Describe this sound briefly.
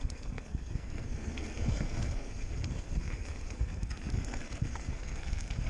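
Nukeproof Mega full-suspension mountain bike riding fast down a rough, stony trail: tyres crunching over loose rock, with a steady low rumble and frequent rattles and knocks from the bike.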